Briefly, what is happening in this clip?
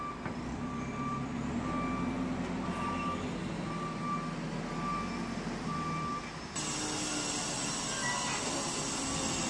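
JCB backhoe loader's engine running as the front bucket empties wet concrete.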